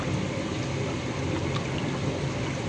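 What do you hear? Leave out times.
Steady rush and slosh of pool water as a child swims face-down with a snorkel, kicking and splashing.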